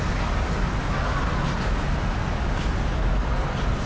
Shihjia Junior High School, Kaohsiung - Shihjia Junior High School
Standing next to the school, Environmental Noise, Sony PCM D50